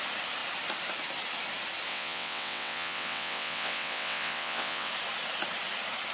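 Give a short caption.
Small waterfall spilling over rock: a steady rush of splashing water, with a few faint clicks.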